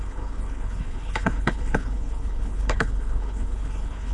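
Computer mouse clicking about five times, some clicks in quick pairs, over a steady electrical hum.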